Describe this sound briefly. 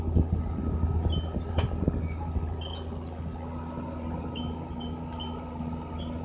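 Deutz-Fahr M620 tractor engine running steadily under load while pulling a reversible plough and packer roller through the soil.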